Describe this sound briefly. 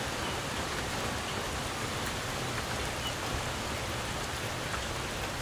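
Steady rainfall hissing.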